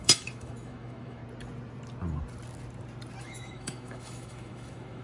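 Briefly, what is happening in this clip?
Metal spoon and fork clinking against a ceramic dinner plate while eating.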